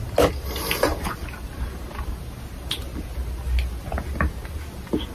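Small plastic cosmetic items and a hand mirror being handled: two sharp clicks about half a second apart at the start, then faint scattered taps and ticks.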